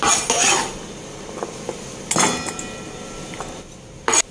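A kitchen knife knocks and clinks against a stainless steel mixing bowl as chopped red onion is scraped off the blade into it: a few separate knocks. The loudest comes about two seconds in and leaves the bowl ringing briefly.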